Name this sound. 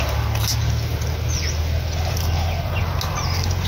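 bird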